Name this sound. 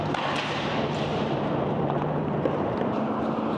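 camera movement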